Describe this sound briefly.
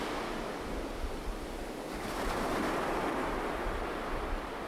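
Heavy ocean surf breaking and washing through.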